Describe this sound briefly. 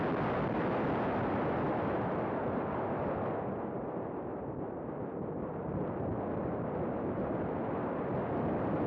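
Race car running at track speed, its engine noise mixed with heavy wind rush on the onboard camera's microphone.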